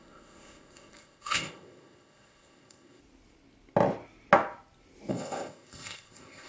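Cleaned raw anchovies tipped into a ceramic bowl of wet chilli marinade, then two sharp knocks about three and a half seconds in, followed by hands squelching and rubbing the fish through the marinade.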